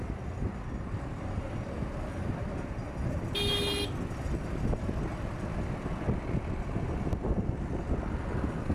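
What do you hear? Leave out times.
Steady road traffic noise heard while moving through city traffic.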